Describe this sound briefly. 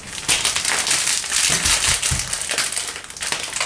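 Crinkling and crunching of plastic-wrapped packs of granulated sugar being handled and one lifted: a dense run of small crackles and rustles.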